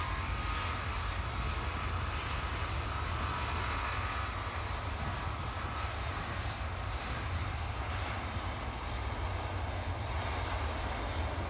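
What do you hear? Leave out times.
Boeing 777's two turbofan jet engines spooling up for takeoff.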